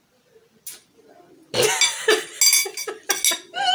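A moment of near silence with a single click, then about two seconds in, loud high-pitched laughter breaks out in short, choppy bursts.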